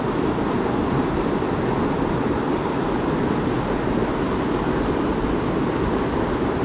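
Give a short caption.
Fast, strong river current rushing steadily over rocks.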